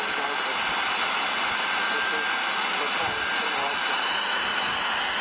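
National Panasonic GX3 transistor radio, converted to receive the 160-metre amateur band, giving a loud, steady hiss of band noise with a weak AM voice signal faintly heard under it.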